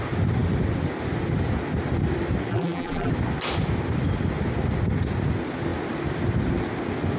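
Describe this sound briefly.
Steady, fluctuating low rumble of moving air on the microphone, with a few faint clicks.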